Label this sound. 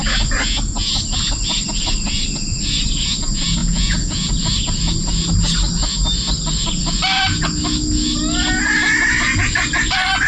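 junglefowl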